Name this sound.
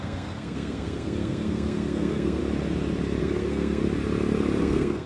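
engine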